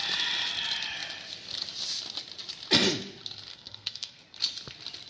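Clear plastic parts bags crinkling and rustling as sewing-machine accessories are handled, with a single sharp knock about three seconds in and a few light clicks after it.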